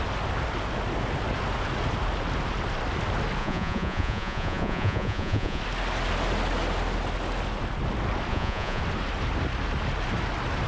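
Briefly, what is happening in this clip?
A vehicle wading through deep floodwater over a road, its bow wave rushing and splashing along the front and sides, with the engine's low hum underneath.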